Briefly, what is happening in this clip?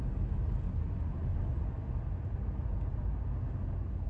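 Cabin noise inside a Tesla Model S Long Range accelerating from about 55 to 150 km/h on its electric motors.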